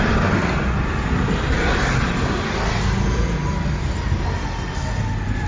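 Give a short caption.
Street traffic with small motorbike engines running.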